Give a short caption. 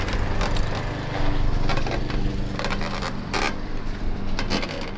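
A lawnmower engine running steadily in the background.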